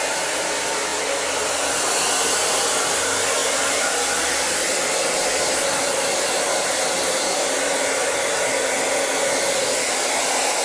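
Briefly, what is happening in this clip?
Handheld hair dryer running steadily, blowing into a wet dog's fur, its tone shifting a little as it is moved over the coat.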